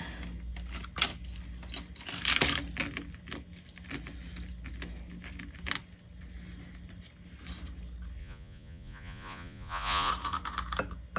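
Close handling of costume jewelry: faint metal clinks and small clicks from a gold-tone chain necklace and its fold-over clasp being opened, with light rustling. The handling is busier around one and a half seconds in and again near the end.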